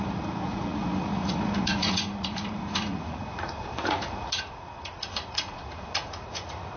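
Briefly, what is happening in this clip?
Socket wrench ratchet clicking in short runs while the engine's valve cover bolts are snugged down by hand.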